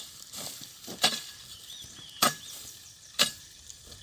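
Garden hoe chopping into grassy soil, a sharp strike about once a second, each followed by a short scrape as the blade cuts through the weeds.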